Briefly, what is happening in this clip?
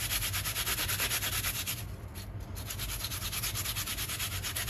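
Onion being rubbed back and forth on a plastic grater: a steady rasping in long stretches broken by short pauses.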